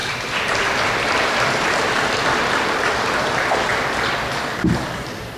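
Audience applauding, dying away over the last second or two, with a single thump about four and a half seconds in.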